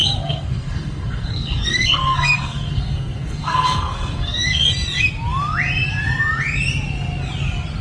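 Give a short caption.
Several birds chirping and whistling, many short rising and falling calls overlapping, over a steady low hum.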